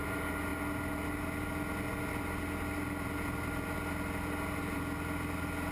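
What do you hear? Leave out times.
Scottish Aviation Bulldog's four-cylinder Lycoming piston engine and propeller droning steadily in flight, heard inside the closed cockpit.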